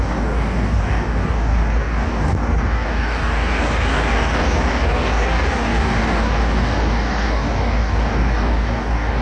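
Steady outdoor noise: wind on the microphone, a constant low rumble, over road traffic that swells slightly midway. Two brief clicks a little after two and a half seconds.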